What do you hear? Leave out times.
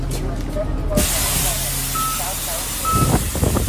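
City transit bus running and slowing to a stop, its engine humming steadily.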